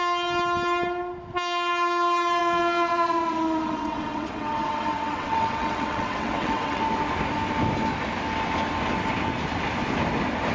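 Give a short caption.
WAP-7 electric locomotive's air horn sounding two long blasts.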